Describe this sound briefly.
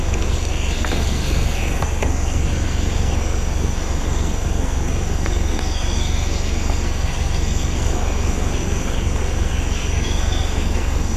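Forest ambience.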